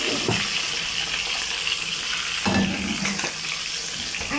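Chicken tabaka pieces sizzling steadily in hot oil in a frying pan over a high flame, with a few short knocks and clinks as a plate is set down on the chicken to press it.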